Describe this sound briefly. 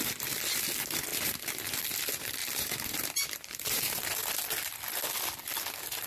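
Plastic wrapping being handled, rustling throughout.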